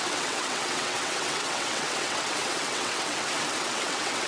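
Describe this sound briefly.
Small waterfall spilling over rocks into a shallow pool: a steady rushing and splashing of water.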